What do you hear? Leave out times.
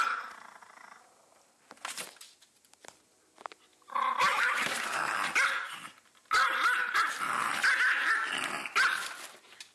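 Small terrier growling and barking in short, loud bursts.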